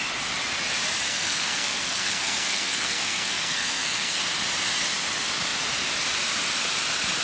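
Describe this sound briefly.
Gunpowder firework fountains on a correfoc fire-dragon figure burning, a continuous loud hissing rush.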